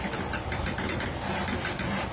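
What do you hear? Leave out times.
A paintbrush spreading clear primer over bare plywood.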